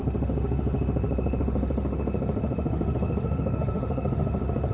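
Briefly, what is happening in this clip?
Light helicopter in flight, heard from inside the cockpit.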